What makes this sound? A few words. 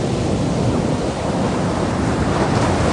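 ocean waves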